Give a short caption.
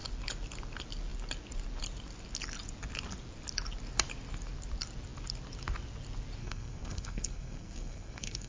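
Close-miked mouth sounds of a person chewing sauce-covered fried chicken wings: quiet, steady chewing with scattered soft crunches and wet clicks.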